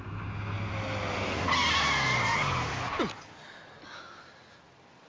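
Car engine approaching and growing louder, then tyres squealing for about a second and a half as the car brakes hard to a stop; the squeal cuts off suddenly about three seconds in.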